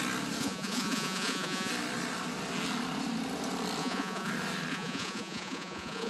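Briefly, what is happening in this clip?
Motocross dirt bikes, among them a 2021 Yamaha YZ125 two-stroke, riding the track, their engines revving up and down over and over as the riders work the throttle and shift through the turns.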